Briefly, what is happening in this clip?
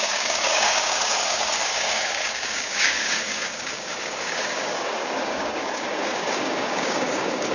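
Dried beans pouring from a sack into a plastic five-gallon bucket: a steady, dense hiss and rattle of beans landing on beans.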